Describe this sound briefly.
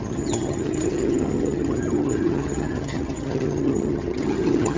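A flock of domestic pigeons cooing continuously, many low coos overlapping without a break.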